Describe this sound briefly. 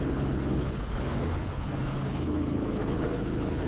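Kenworth W900's Cummins ISX diesel engine running steadily under way on the highway.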